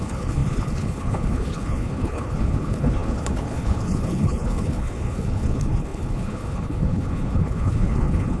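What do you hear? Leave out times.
Wind buffeting the microphone with a low, uneven rumble, over a steady hiss from a gas canister camp stove and croutons frying in oil and butter in the pan.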